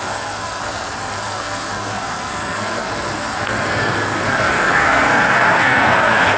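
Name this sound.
RC plane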